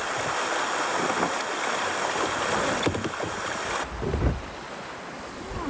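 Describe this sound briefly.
Rushing water of a shallow, rocky river riffle around kayaks, with the splashes of paddle strokes.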